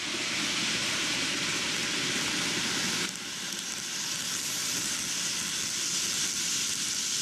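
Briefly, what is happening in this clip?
An N gauge model train, the TOMIX Kintetsu 80000 series Hinotori 8-car set, running on plastic track: a steady, hissy rush of wheels and motor.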